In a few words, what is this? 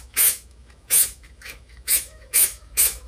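aerosol spray can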